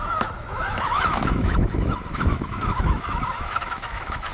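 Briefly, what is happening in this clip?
Whine of a scale RC crawler's electric motor and gears, heard from a camera mounted on the truck, with scattered knocks and low rumbles as it crawls over rocks.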